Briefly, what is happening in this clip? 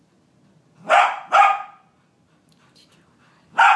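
Small spaniel barking repeatedly in quick clusters of two to four sharp barks, with short pauses between clusters.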